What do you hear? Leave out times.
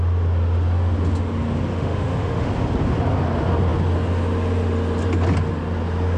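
Bobcat skid-steer loader's diesel engine running steadily as it scrapes out a manure alley.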